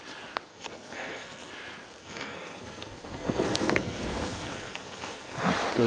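Skis sliding through deep powder snow, a soft swishing hiss that swells twice, once around the middle and again near the end.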